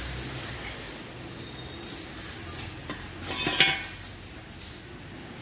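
A brief metallic clatter about three and a half seconds in, as a metal tool or engine part is handled on the workshop floor, over a steady low hum.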